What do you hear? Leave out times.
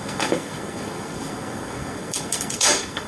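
Scattered light clicks and taps of a graphics card being handled and turned over during disassembly.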